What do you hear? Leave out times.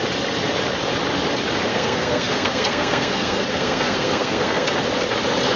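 Geared steam locomotives working along the track, a continuous rumble of exhaust with steam hiss.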